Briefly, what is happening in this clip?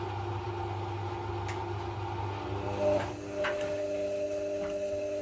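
Front-loading washing machine drum tumbling a puffer jacket: a steady motor hum with a whine over it and a few sharp clicks.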